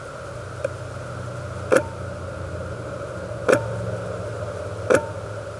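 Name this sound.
gunshot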